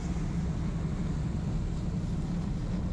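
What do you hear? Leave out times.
Steady wind and road rumble on the microphone of a motorbike riding in highway traffic.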